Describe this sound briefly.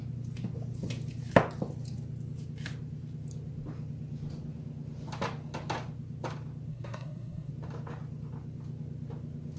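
Kitchen handling noises as cookie dough balls are set out on baking sheets: scattered light taps and clicks.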